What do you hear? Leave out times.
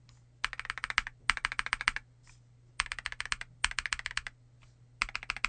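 Typing on a stock KiiBoom Phantom68 mechanical keyboard with crystal switches and crystal keycaps: quick runs of keystrokes broken by short pauses.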